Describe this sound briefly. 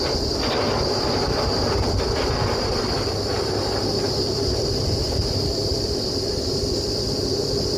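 Truck-mounted borewell drilling rig running steadily: a heavy, continuous drone from its engine and air compressor.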